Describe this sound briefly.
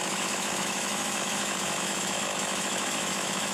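Husqvarna 51 chainsaw's 50cc two-stroke engine idling steadily, unattended on a bench.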